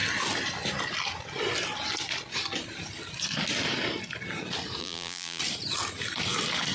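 Wet crunching and slurping of raw sugarcane being chewed, in irregular bites.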